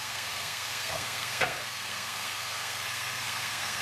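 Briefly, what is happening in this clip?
Sliced mushrooms and onion frying in oil in a stainless steel pan, a steady sizzle that grows slightly louder, with a couple of short knocks of a wooden spatula against the pan.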